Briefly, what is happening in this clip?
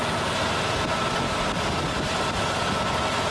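John Deere tractor engine running under load while its McHale Fusion baler-wrapper works, baling silage.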